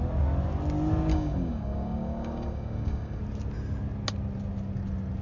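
BMW E46 330Ci's 3.0-litre straight-six accelerating hard, heard from inside the cabin. The engine note rises, drops about one and a half seconds in as the automatic shifts from first to second in manual mode, then holds steady as the car pulls.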